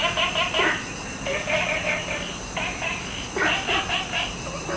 樹蛙亭, 埔里鎮 Puli Township - Frogs chirping
Frogs chirping
Zoom H2n MS+XY